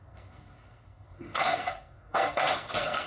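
Steel tongs and a freshly cast iron piece clattering and scraping against metal as the casting is picked out: two short bouts of metallic rattling, about one and a half seconds in and again around two and a half seconds.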